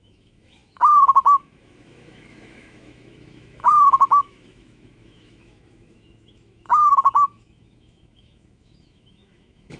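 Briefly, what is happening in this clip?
Zebra dove (perkutut) cooing.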